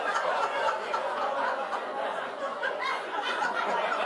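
Small audience laughing and chattering together.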